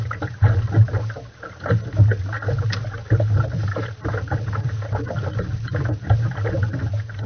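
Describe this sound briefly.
Racing outboard engine idling at low revs: an uneven, lumpy rumble that keeps rising and falling in loudness.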